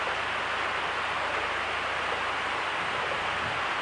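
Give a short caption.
Steady hiss of the recording's background noise, with no speech.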